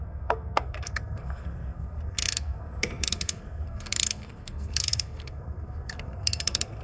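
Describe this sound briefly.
Ratcheting torque wrench on an extension, tightening new spark plugs to 18 ft-lb. Several short runs of rapid pawl clicks come as the handle swings back and forth.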